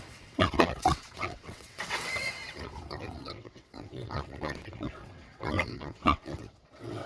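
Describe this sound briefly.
Agitated wild hogs in a trap grunting and squealing, with several sharp, high squeals.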